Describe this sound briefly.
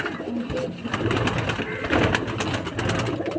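A loft full of racing pigeons cooing together, with scattered sharp clicks throughout.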